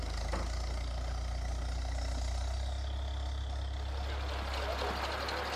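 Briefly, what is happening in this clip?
Tractor engine running steadily, driving a log-loaded converted military trailer through its power take-off, with a few brief knocks from the rig.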